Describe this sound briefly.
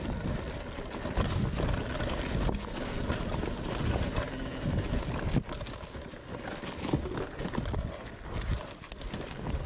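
RFN electric dirt bike ridden over a rough, rocky trail: continuous rumble and rattle from the bike and tyres, with frequent knocks as it hits rocks.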